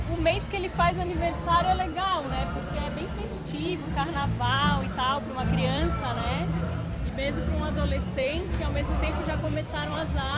Carnival reharsal at the public market in Florianópolis, Brazil
Listining to the carnival warm up while buying some fresh squids.
Santa Catarina, Brasil